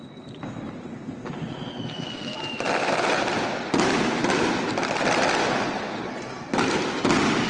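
Many fireworks going off across a city at once: a dense, unbroken rattle of overlapping bangs and crackles. It swells sharply about two and a half seconds in, with sudden louder volleys about three and a half and six and a half seconds in, and a faint high whistle falls in pitch about one and a half seconds in.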